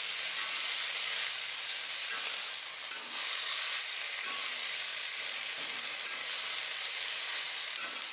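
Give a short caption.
Brazilian spinach sizzling in oil in a stainless steel wok as it is stir-fried.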